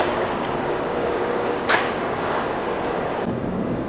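Steady background hiss with a faint low hum, broken by two short clicks, one near the start and one about two seconds in.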